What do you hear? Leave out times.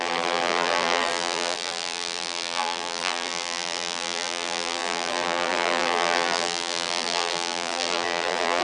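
Machinery of a plastic-bottle production and sterilizing line running, with bottles on conveyors and a tray-loading gantry at work.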